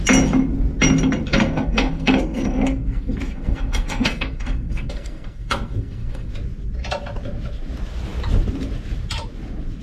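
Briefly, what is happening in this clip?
Workshop handwork with metal parts and tools: scattered clicks, taps and knocks.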